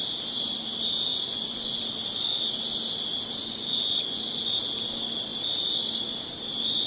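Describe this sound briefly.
A steady, high-pitched chorus of insects shrilling without a break.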